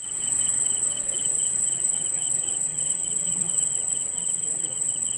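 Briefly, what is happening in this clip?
Night chorus of crickets and other insects: a steady high trill.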